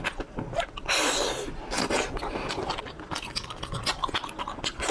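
Wet, sticky clicks and squelches of fingers working the meat out of sauce-coated sea snails, with two longer slurping sucks, one a little over half a second in and one near the end.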